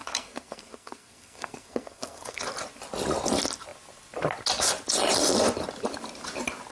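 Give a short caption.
Close-miked eating: chewing and biting of jajangmyeon noodles and crispy fried tangsuyuk pork.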